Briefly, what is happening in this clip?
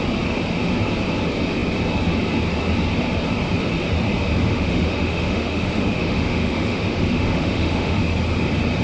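Steady cabin noise inside a moving BART airport train on an elevated guideway: a constant low rumble with a steady high whine over it.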